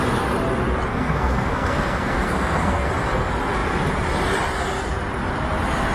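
Steady city road traffic noise: a continuous rumble and hiss of cars and engines on a busy road.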